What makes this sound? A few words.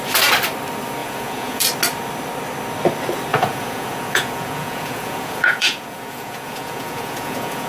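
wasabi grater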